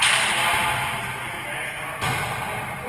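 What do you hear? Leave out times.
Rubber wallyball being struck and bouncing off the walls and hardwood floor of an enclosed racquetball court: a series of sharp, echoing smacks.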